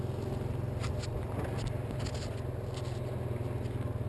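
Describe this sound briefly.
Honda ATV engine running steadily while riding a trail.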